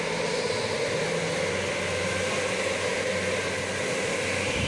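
Electric go-karts running on an indoor track, a steady whir and hum echoing through the hall.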